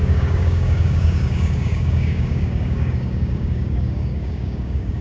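Wind buffeting the microphone, a steady low rumble that swells and drops unevenly.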